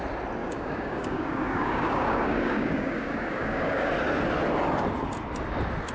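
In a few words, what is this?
car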